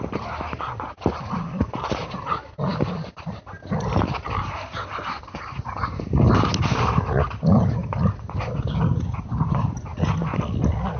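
Dogs at rough play, an Alaskan malamute and a smaller tan dog, growling and panting while tugging on a rope leash. The sounds come in irregular bursts.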